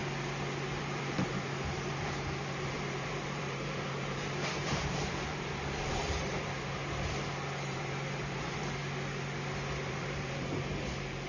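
Steady, loud drone of a running machine with a low hum, heard inside a steel shipping container. A few short knocks of cardboard cartons being handled sound over it.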